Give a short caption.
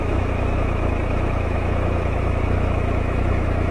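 Triumph Tiger 1200 XRT's three-cylinder engine running steadily at low revs as the bike rolls slowly: a faint, even low hum.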